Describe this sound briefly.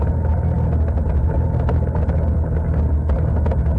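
ATV engine running under way over a bumpy snow trail, a loud low drone with frequent knocks and rattles.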